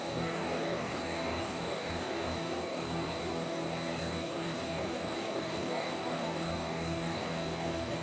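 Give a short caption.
Five upright car wash brushes spinning on their motors: a steady motor hum with several held tones under a continuous rushing whir of whirling bristles.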